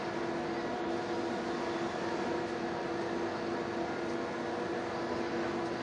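A steady, unchanging hum: one constant low tone with fainter overtones over an even hiss.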